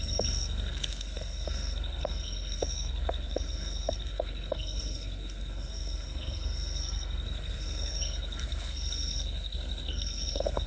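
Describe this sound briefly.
Insects calling: a steady high trill.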